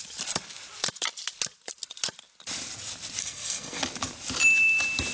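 A hatchet splitting kindling on a wooden stump: about five sharp knocks over two and a half seconds. After that come quieter scattered clicks, with a thin steady high tone for about a second near the end.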